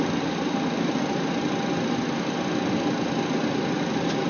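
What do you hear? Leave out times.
Steady cockpit noise of a taxiing Boeing 737-800: a constant hum and rush of engines and air conditioning.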